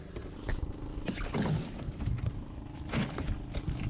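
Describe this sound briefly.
Irregular knocks and thumps of fishing gear handled on a wooden outrigger boat as a net full of anchovies is hauled aboard.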